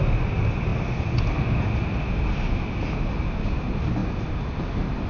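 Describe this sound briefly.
Steady city-street background noise, a low rumble like traffic.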